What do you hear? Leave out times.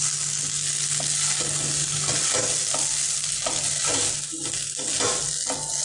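Spatula stirring and tossing steamed muthiya pieces in hot oil in a stainless steel kadhai: a steady sizzle, broken by irregular scrapes and taps of the spatula against the pan.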